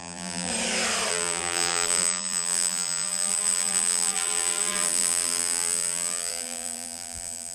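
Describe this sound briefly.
DJI F450 quadcopter's propellers and motors buzzing loudly as it passes close, with a sweeping, shifting pitch.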